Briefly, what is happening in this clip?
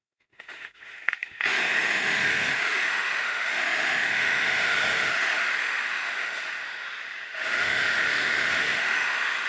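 Dry date palm fronds crackling as they are handled.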